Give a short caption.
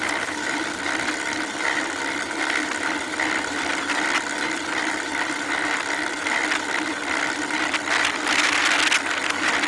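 Riding noise of a road bike picked up by a bike-mounted camera.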